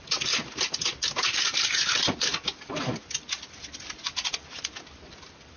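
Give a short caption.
Geeetech E180 3D printer printing: a brief steady motor whine.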